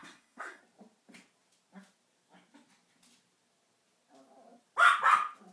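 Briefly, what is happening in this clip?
A small toy poodle barking in short, sharp bursts of a few barks each.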